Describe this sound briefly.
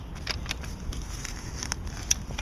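Metal detector sounding on a buried target: two short high beeps.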